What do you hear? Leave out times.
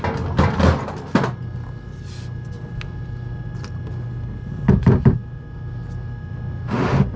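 Tools and small metal parts being handled while the oil screen is taken out of a motorcycle engine: three short bursts of clinks and knocks over a steady low hum.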